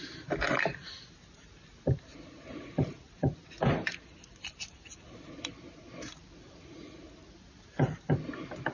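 Small wooden box handled with gloved hands: a brief rustle about half a second in, then scattered sharp wooden clicks and knocks as the box is picked up and its hinged lid opened, the loudest a little past three and a half seconds in and two more near the end.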